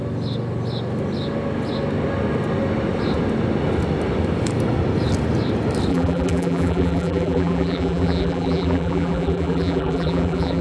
Rudolf-Breitscheid-Straße, Bitterfeld-Wolfen, Deutschland - Greppin morning soundscape
The small town of Greppin is surrounded by chemical factories in the city of Bitterfeld. These are inaudible her, there's only human machines to hear.
Binaural mix from an ambisonic recording with a Sennheiser Ambeo
Anhalt-Bitterfeld, Sachsen-Anhalt, Deutschland, 19 May 2022